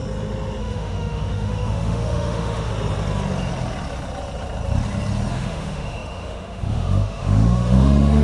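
Off-road 4x4's engine working under load as the vehicle climbs an obstacle, with the revs dipping briefly about seven seconds in, then rising and running loudest near the end.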